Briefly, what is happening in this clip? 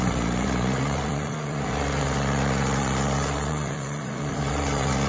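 Intimidator stump grinder's engine running hard while its cutter wheel is swept back and forth through a tree stump, grinding the wood.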